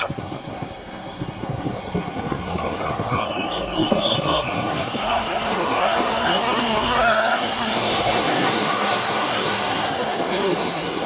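Two farm tractors, a John Deere and a Steyr, racing at full throttle; their engine noise builds as they approach, is loudest about halfway through and holds as they pass. Crowd voices and shouts sound over it.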